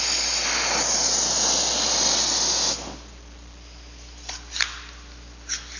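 Oxy-acetylene welding torch with a number 3 tip burning with a steady hiss, which cuts off suddenly about two and a half seconds in as the torch is shut off. A few light clicks follow.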